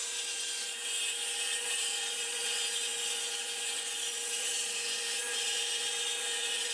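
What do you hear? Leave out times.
Stationary woodworking machine running with a steady whine while wood is cut on it, the cutter's hiss sitting over the motor tone. The sound changes abruptly a few times.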